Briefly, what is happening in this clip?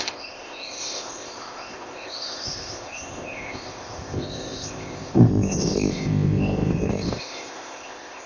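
Small birds chirping and calling, with many short, repeated chirps over an outdoor background.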